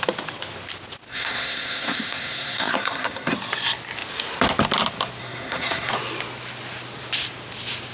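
Handling noise from a phone being moved by hand: rustling and scattered clicks, a hiss about one and a half seconds in, and one sharp knock about four and a half seconds in, over a faint steady hum.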